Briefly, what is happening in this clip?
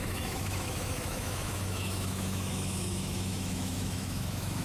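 Road traffic passing close by.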